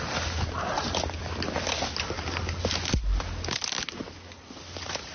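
Footsteps pushing through tall grass and dry brush, with stems rustling and twigs crackling. There is one sharp loud crack with a thump about three seconds in, then a few more cracks.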